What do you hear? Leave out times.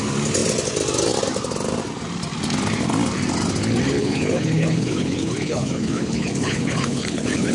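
Off-road dirt-bike engines revving and easing off as riders work their way round an enduro-cross course.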